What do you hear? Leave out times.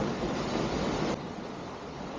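Steady rushing of a large waterfall in full flow, an even wash of noise with no breaks.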